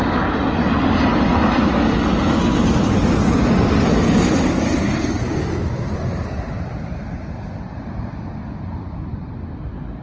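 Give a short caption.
Jet airliners on final approach passing low.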